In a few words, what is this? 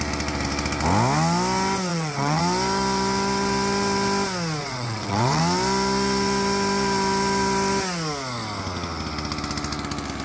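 brush cutter engine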